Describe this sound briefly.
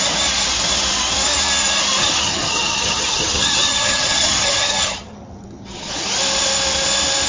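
Chainsaw running steadily as it cuts low on a small tree, with a wavering motor whine.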